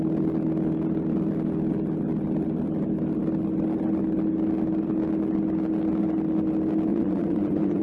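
Light aircraft's propeller engine droning steadily at climb power, heard inside the cabin, with a constant low hum and no change in pitch.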